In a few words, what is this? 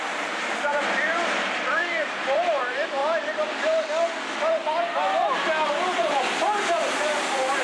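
race car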